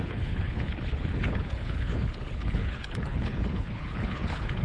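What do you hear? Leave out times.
Wind buffeting the microphone during a ride: a steady low rumble with a few faint scattered ticks and rattles on top.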